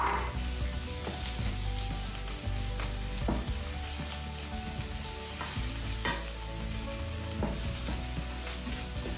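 Minced onion sizzling as it fries in hot coconut oil in a frying pan while being stirred with a spatula, with a few sharp clicks of the spatula against the pan.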